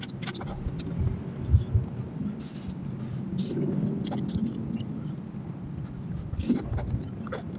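A person slurping and chewing instant noodles close to the microphone, with wet, crackly slurps in short clusters near the start, about two and a half seconds in, and again around six and a half seconds in.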